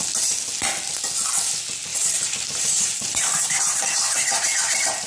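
Diced potatoes sizzling in oil in a stainless-steel kadai while a steel spoon stirs them, scraping the pan, with two sharp clinks of spoon on pan about a second in and again after three seconds. The potatoes are being stirred to keep them from sticking to the bottom.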